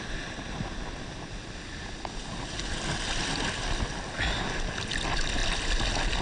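Surf wash rushing and hissing at the water's edge, with a few small splashes, getting louder toward the end as a wave comes in.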